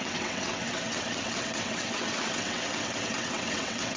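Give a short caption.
Jawa motorcycle engine idling unevenly.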